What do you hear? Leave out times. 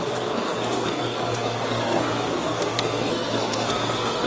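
G-scale model locomotive running steadily along its track, with an even motor and gear hum and a few light clicks, heard from on board the moving train.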